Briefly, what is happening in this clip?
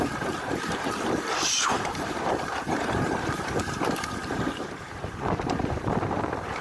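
Electric mountain bike ridden fast over a wet gravel and mud path: tyres crunching and splashing, the bike rattling over bumps, and wind buffeting the microphone.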